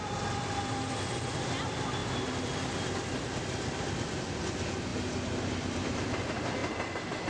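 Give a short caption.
BNSF diesel freight locomotive approaching with its engine running.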